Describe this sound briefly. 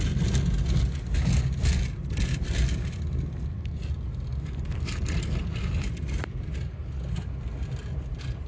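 Motor vehicle travelling on a road.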